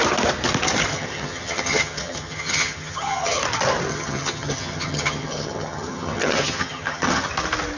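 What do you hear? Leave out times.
Skateboard on concrete: wheels rolling, with several sharp clacks of the board striking the ground.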